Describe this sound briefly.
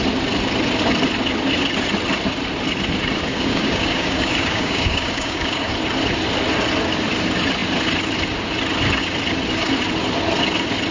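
Train running at speed, heard from the carriage behind an Electroputere LDE class 62 diesel-electric locomotive with a Sulzer 12LDA28 engine: a steady rumble of engine exhaust and rail noise.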